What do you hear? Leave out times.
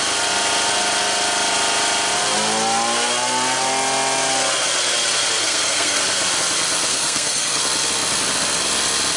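Motobecane moped's small two-stroke single-cylinder engine running steadily on its stand after its first start on a new CDI ignition coil.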